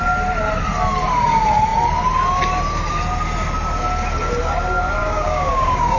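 Emergency vehicle siren wailing. Its pitch climbs slowly and then drops quickly, twice, over a steady low rumble.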